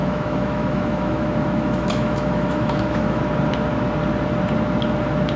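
Small whittling knife cutting and scraping inside a carved wooden cage, a few faint clicks, over a steady background hum with a faint constant whine.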